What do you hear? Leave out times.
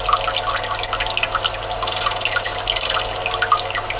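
Water dripping steadily into a stone bird bath, a continuous faint patter of small drops.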